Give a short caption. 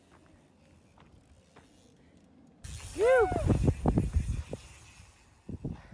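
Mountain bikes on a dirt jump line.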